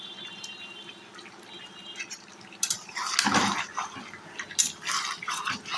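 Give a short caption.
Thick beef curry simmering in the pan, with irregular short wet pops and plops over a low steady hum.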